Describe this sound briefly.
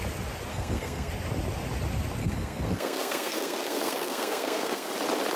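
Small sea waves washing and breaking over rocks.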